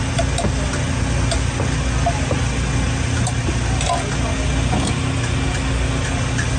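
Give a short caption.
Steady low engine-like hum, with scattered light clicks and taps of a metal spatula against a steel cooking surface.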